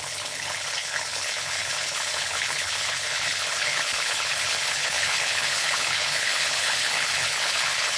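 Curry leaves and whole dried red chillies sizzling and crackling in hot oil in a metal kadhai as a tadka is tempered. It is a steady, dense sizzle that grows slightly louder.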